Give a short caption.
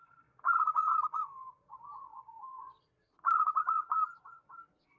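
Zebra dove (perkutut) singing: phrase after phrase of quick staccato cooing notes, with short pauses between phrases.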